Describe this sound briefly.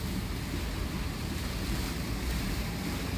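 Heavy rain on a moving car and tyres hissing over the wet road, heard from inside the cabin as a loud, steady rushing noise with a low rumble beneath.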